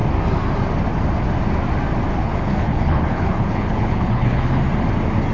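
Steady low outdoor background rumble, unchanging in level, with a faint hum near the middle.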